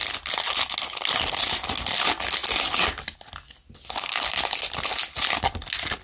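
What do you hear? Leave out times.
Foil trading-card pack being torn open and crinkled by hand: irregular crackling tears in several stretches with short pauses between them.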